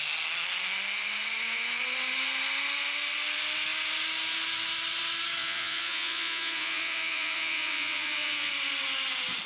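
Zip-line trolley's pulley wheels running along a steel cable during a descent. The whine rises in pitch as the rider picks up speed, levels off, dips slightly near the end and cuts off suddenly about nine seconds in, over a loud rushing hiss.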